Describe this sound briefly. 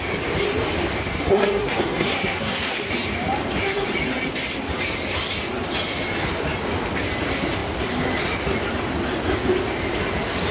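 Freight train of covered hopper wagons rolling past on a curve: a steady rumble with wheels clicking over the rail joints and a wavering squeal from the wheels on the curve.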